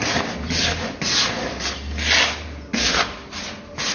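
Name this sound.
hand mixing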